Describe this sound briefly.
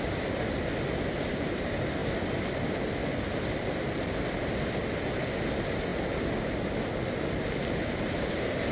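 Small waterfall pouring down a rock slab, a steady rush of water with no change in level.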